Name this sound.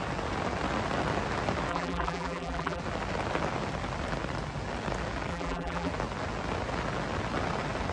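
rain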